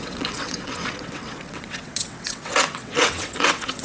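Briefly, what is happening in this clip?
Close-up eating sounds of a person chewing rice and curry eaten by hand: many small wet clicks and smacks.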